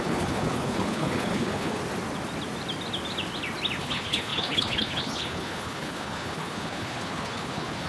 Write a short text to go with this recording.
Auf einem Pferdehof an einem milden Frühlingsnachmittag. Der Klang eines alten Gattertors, das sich im Wind bewegt, ein Pferd kaut Hafer, ein anderes Tier galoppiert vorbei, das Schnauben der Nüstern. At a horse yard. Projekt - Stadtklang//: Hörorte - topographic field recordings and social ambiences